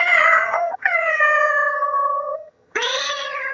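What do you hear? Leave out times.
A person imitating cat meows with the mouth: a run of about nine drawn-out meows. The first ones are long and slide slowly down in pitch.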